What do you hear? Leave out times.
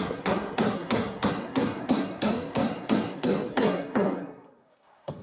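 A hammer driving nails to fasten a sliding glass door's frame into its opening.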